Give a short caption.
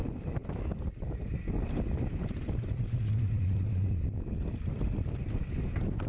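Wind buffeting an action camera's microphone during a fast mountain-bike descent, mixed with the continuous rumble and rattle of knobby tyres and the bike over a rocky dirt trail.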